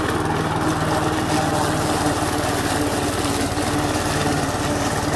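Briggs & Stratton 450E single-cylinder push lawn mower engine running steadily while the mower is pushed through thick weeds and ferns.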